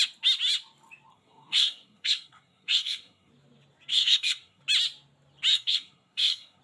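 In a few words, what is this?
woodswallow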